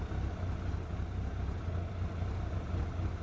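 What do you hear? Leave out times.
Suzuki GSX-R1100's oil-cooled inline-four engine idling steadily at about 1,000 rpm in neutral.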